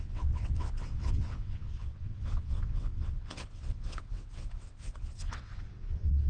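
A knife cutting through the scaled body of a large kalbasu (black rohu) fish: a quick, irregular run of crackling clicks as the blade works through scales and flesh, stopping a little after five seconds in. A low rumble runs underneath.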